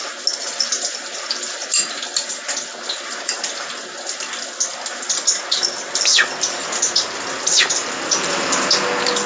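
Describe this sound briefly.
Soft, irregular wet clicks and smacks of a baby eating puree off a spoon, over a faint steady hiss.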